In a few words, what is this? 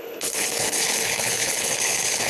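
arc welder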